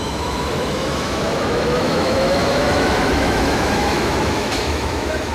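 Berlin U-Bahn train passing through an underground station: a loud running rumble with a motor whine that rises in pitch as the train gathers speed, loudest in the middle.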